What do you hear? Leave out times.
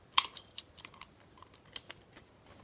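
Small, sharp metal clicks and taps as the burr assembly of a Comandante hand coffee grinder is pressed down against its spring and screwed back together.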